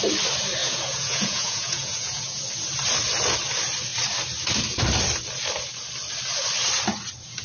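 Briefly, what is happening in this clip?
Cloth rustling as a dark jacket is handled and pulled on, over a steady hiss. A few sharp knocks come through.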